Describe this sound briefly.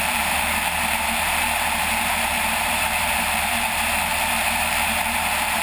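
Light aircraft's piston engine and propeller running steadily in level flight, a constant loud drone with rushing air noise.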